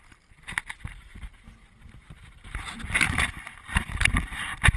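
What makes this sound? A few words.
camera handling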